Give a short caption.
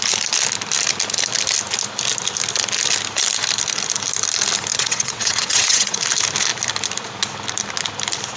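Plastic wrapper of a Chupa Chups lollipop crinkling and crackling as it is twisted and pulled off by hand.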